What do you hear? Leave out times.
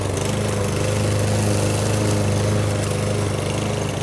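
Walk-behind gas push lawn mower running steadily while cutting grass.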